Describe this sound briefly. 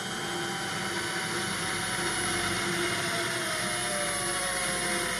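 CNC router lathe add-on taking a finish pass on a cold-rolled steel cone with a brazed carbide tool: a steady motor hum and whir.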